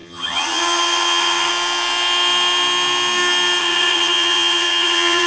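TACKLIFE RTD02DC 8V cordless rotary tool clicking on and spinning up in about half a second to a steady high whine. The bit is then held against a plastic piece to cut it, and the sound grows slightly louder near the end.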